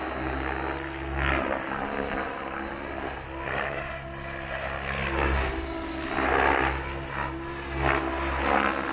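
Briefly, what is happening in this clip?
Electric RC 3D helicopter flying.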